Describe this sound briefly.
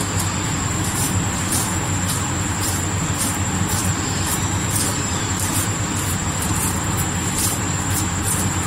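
Hands pressing and patting soft, wet minced chicken into patties, giving faint irregular squelches and light slaps. Under it runs a steady high-pitched whine and a low hum.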